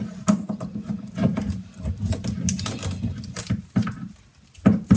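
Plastic wrestling action figures being handled and pushed against each other, giving uneven light clicks, taps and rubbing.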